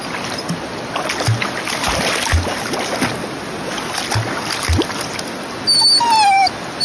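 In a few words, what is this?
dog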